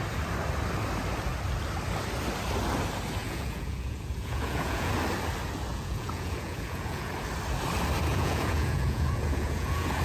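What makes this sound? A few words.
ocean waves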